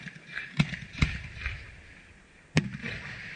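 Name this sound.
fireworks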